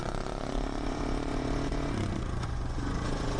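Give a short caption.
Suzuki DR650's single-cylinder four-stroke engine running through a Lexx MXe slip-on exhaust with the spark arrestor in, under way on the road.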